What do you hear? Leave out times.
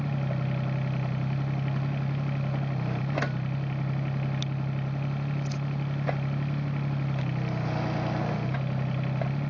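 Kubota KX36-3 mini excavator's diesel engine running steadily while the boom and bucket are worked.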